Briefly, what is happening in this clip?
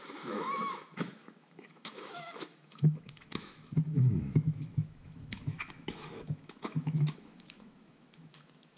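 Close-up eating sounds: a man chewing and sucking meat off a cooked rabbit head held in his fingers.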